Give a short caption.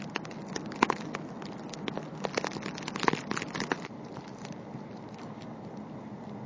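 Car cabin noise while driving on a snow-packed road.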